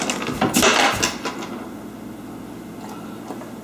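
Clicks and knocks from a large German Shepherd scrabbling about a tiled kitchen floor and bumping the cabinet base while hunting for an ice cube, bunched in the first second and a half.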